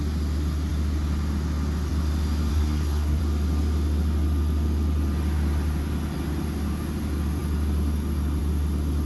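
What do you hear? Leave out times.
Shacman F3000 dump truck's diesel engine running steadily while the truck drives along, heard from inside the cab with road noise: a steady low drone with a faint tone above it.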